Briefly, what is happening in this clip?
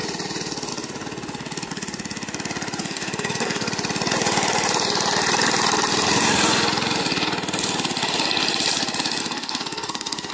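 Small mini bike engines running and revving on a dirt track, the sound rising and falling as the bikes ride past.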